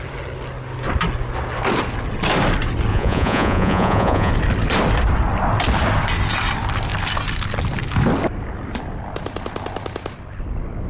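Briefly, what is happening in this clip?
Rifle gunfire in a battle: scattered single shots and short bursts of automatic fire.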